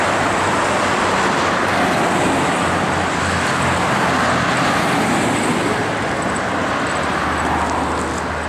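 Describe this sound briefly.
Road traffic passing on a street.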